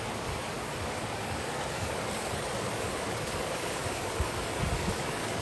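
Shallow stream rushing over rocks and rapids: a steady, even rush of water.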